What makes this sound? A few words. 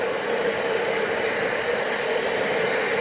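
train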